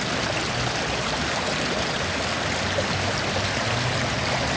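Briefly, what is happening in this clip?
Water pouring in a smooth sheet over a low weir and churning into white water below: a steady, even rush with no breaks.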